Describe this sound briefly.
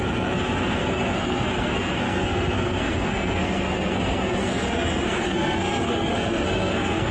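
Mexico City Metro Line 2 rubber-tyred train running between stations, heard on board: a steady loud rumble with a low hum.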